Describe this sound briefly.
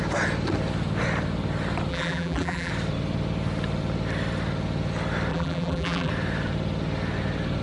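A steady low mechanical hum runs throughout.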